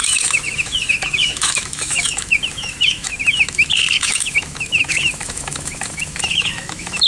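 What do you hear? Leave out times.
A flock of newborn chicken chicks peeping continuously, many short high chirps overlapping. A few brief louder scuffs break in.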